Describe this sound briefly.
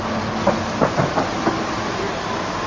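Scattered sharp pops of fireworks, about ten in all.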